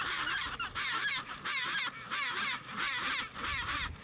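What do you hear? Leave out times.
Chorus of chinstrap penguins in a breeding colony, many harsh, loud calls overlapping at once, with adults giving display calls, bills raised skyward.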